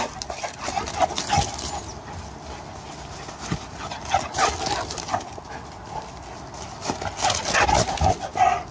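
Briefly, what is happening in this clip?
A dog tearing around and spinning on grass: many quick thuds and scuffs of its paws on the turf, mixed with its own dog noises.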